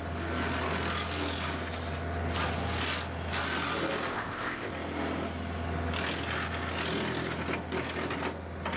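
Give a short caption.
Frontier WC1105 PTO-driven wood chipper, run by a John Deere 2038R compact tractor's diesel engine, chewing up tree limbs fed into it. The machine's hum is steady throughout.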